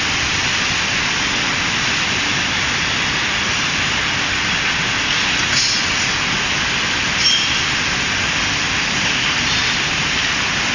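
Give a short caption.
Steady machinery din of a robot palletizing line.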